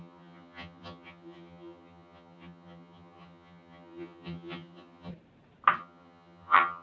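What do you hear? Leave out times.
Hands working a thin buttered sheet of dough on a marble counter: scattered light ticks and taps.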